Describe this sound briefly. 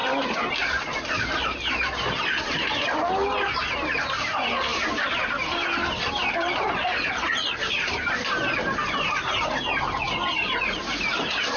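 A flock of chickens clucking and calling continuously, many birds at once and overlapping.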